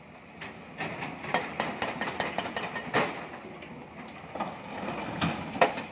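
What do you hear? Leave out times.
XCMG hydraulic excavator's diesel engine running while it loads broken stone into a steel dump truck body, with rocks clattering and banging against the bed and each other. Several sharp knocks stand out above the steady engine sound.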